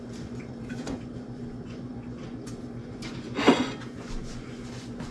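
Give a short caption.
Biting into and chewing a sandwich of toasted bread.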